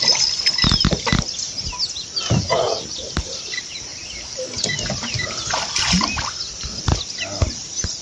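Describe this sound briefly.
Scattered knocks, light splashes and handling noises as a catfish is worked at the side of a small fibreglass boat.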